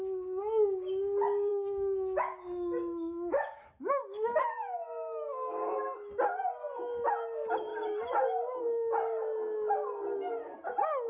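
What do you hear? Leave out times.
Several German Shepherds howling together, long falling howls overlapping one another.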